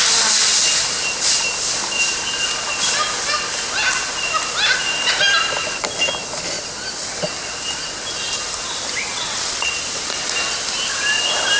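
Young red deer stag roaring once right at the start, a rough, pulsed bellow of about a second that fades away. Small birds chirp and whistle faintly afterwards.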